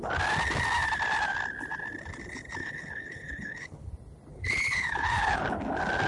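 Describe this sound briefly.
Wind rushing over a phone's microphone high in the air.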